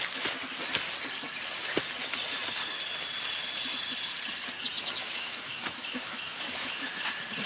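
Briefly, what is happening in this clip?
Rainforest ambience: insects droning and trilling in high steady tones, with scattered sharp snaps and crackles of vegetation.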